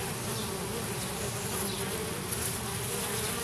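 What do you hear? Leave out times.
Honey bees buzzing in a dense, steady hum at the entrance of a hive that is being robbed.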